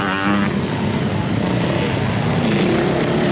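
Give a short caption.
Sidecar motocross outfits' engines running loud under load as they climb a dirt hill, two outfits passing in turn.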